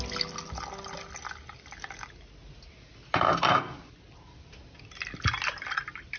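Liquid poured over ice into a glass tumbler: first whiskey from its glass bottle, then cola, which fizzes and crackles near the end. A brief, louder knock comes about halfway through.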